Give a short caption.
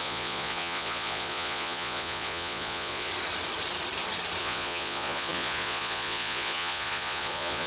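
Chicken curry sizzling steadily in a kadai, with a steel spoon clinking against the pan a few times.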